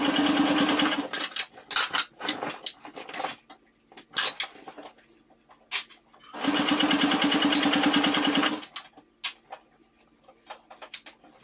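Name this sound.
sewing machine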